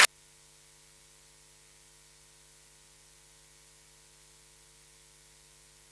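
Applause cuts off abruptly a fraction of a second in, leaving a faint, steady electrical hum made of several level tones from the sound system.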